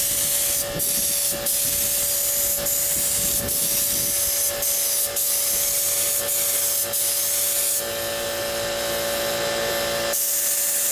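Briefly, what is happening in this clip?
Air compressor motor running with a steady hum.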